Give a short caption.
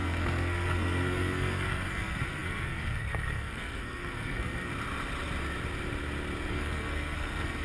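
Honda scooter engine running while riding through city traffic.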